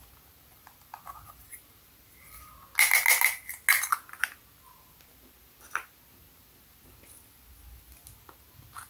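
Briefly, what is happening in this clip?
Small plastic cups and tubes of slime add-ins clicking and rattling as they are handled and shaken out over a glass bowl of slime.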